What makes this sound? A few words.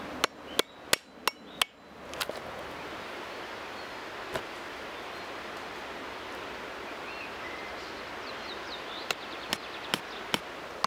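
knife on wood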